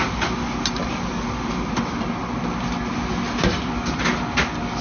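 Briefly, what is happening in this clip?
Steady low mechanical hum with scattered light clicks and knocks from a knife and fish being handled on a cutting board.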